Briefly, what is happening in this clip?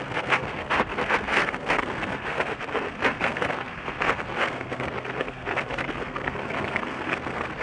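Wind buffeting a motorcycle camera's microphone at road speed in uneven gusts, over a steady low drone from the engine and tyres.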